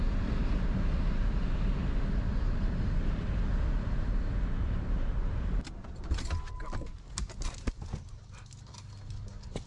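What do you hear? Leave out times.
Car cabin noise while driving: a steady low rumble of engine and tyres with a few light rattles.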